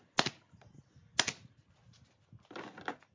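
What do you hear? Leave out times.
Pneumatic nail gun firing nails into pine frame boards: a dozen or so sharp single shots at uneven intervals, several in quick pairs.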